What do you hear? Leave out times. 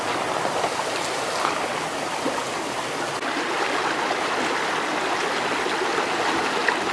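Steady rush of running water, with a few faint knocks over it.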